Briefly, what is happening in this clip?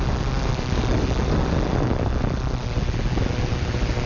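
Yuneec Q500 quadcopter's motors and propellers humming steadily in flight, picked up by the camera on the drone itself.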